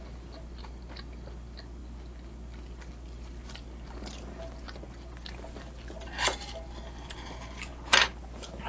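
Close-up mouth sounds of someone chewing a bite of oily Korean pancake (buchimgae), with many small wet clicks. Two sharp clacks come near the end as the chopsticks are set down by the plate.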